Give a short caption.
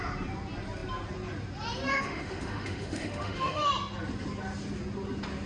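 Children's voices calling out in short high-pitched bursts over a steady background of indoor chatter.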